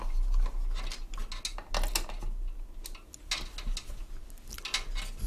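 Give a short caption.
Hands working the AIO pump block and its mounting hardware onto the CPU inside a PC case: an irregular run of small plastic and metal clicks, taps and scrapes, over a low steady hum.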